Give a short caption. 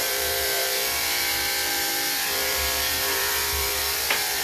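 Electric dog grooming clippers with a #7 blade running with a steady hum while shaving a dog's body coat.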